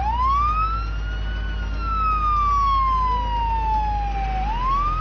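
Ambulance siren on the wail setting: the pitch climbs quickly, falls slowly over about three seconds, then climbs again near the end.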